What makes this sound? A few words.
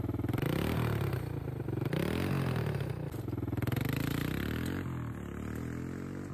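ATV engine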